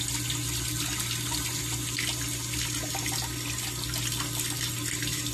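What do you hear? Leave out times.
Steady running water, an even rushing flow with a low steady hum beneath it.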